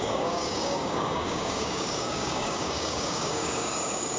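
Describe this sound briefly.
Stockholm metro (tunnelbana) train running through the station.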